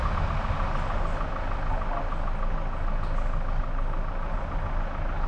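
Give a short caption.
Steady road noise of a car driving, a deep rumble under a rushing hiss, picked up by a camera mounted on the car's hood.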